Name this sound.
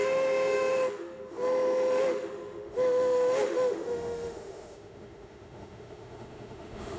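steam whistle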